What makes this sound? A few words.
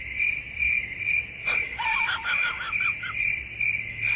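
chirping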